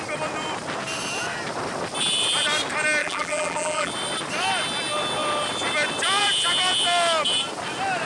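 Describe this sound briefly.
Men's voices shouting over running motorcycle engines, with wind on the microphone.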